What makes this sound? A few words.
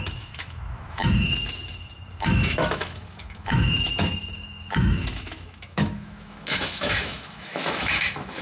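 hammer on rotor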